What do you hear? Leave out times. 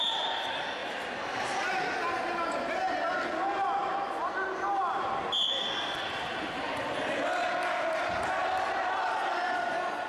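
Gymnasium crowd noise at a wrestling match: spectators and coaches calling out and cheering, with thuds on the mat, echoing in the large hall.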